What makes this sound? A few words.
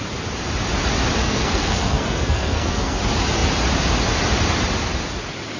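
waterfall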